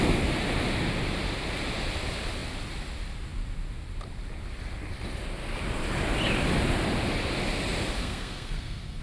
旗津區振興里, Kaoshiung City - Sound of the waves
In the beach, Sound of the waves